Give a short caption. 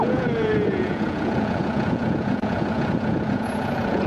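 A vehicle engine running steadily, with people talking over it.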